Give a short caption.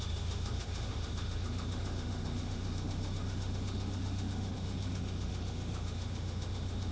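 1931 Ford Model A's four-cylinder flathead engine running steadily at low revs.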